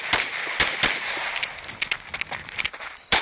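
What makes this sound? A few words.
pistol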